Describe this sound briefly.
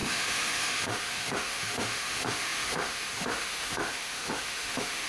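Chopped tomatoes sizzling in a frying pan on an electric stove, with a kitchen knife chopping on a wooden cutting board.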